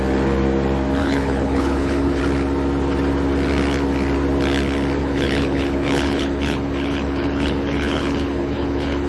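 Side-by-side off-road vehicle's engine running at a steady speed, heard from inside the cab while driving over sand dunes. Bursts of rushing, hissy noise come in through the middle.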